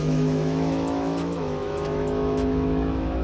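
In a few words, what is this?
car engine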